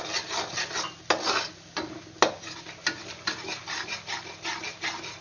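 Perforated metal skimmer stirring and scraping gram flour in hot ghee in a metal kadhai, with a few sharp clinks of the spoon against the pan over a light sizzle, as the flour starts to roast.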